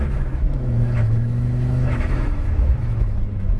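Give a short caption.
Audi car's engine heard from inside the car while driving, the revs rising and falling with the throttle.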